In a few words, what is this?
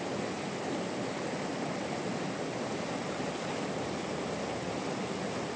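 water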